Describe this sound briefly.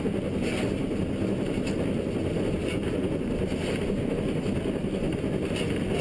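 Steady, loud roar inside the cab of LNER Class K4 steam locomotive No. 61994 working a train uphill: exhaust, running gear and cab rattle blended together.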